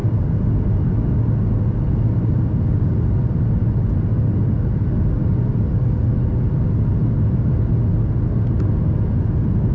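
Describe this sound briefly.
Steady cabin noise inside a Boeing 737-800 on final approach, heard from a seat over the wing: its CFM56 turbofan engines and the rush of air make a deep, unbroken rumble with a faint steady whine on top.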